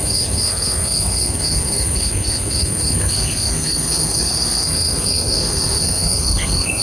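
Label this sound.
insects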